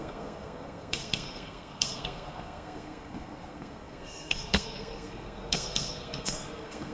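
Chalk writing on a blackboard: short scratchy strokes and light taps come and go, with one sharp tap a little under four and a half seconds in.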